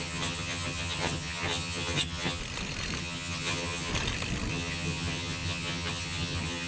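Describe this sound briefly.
Wind rumbling over the camera microphone as an electric mountain bike rolls downhill on a dirt and grass singletrack, with tyre noise and the bike's rattles.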